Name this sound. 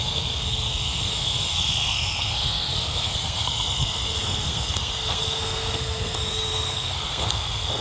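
quadcopter drone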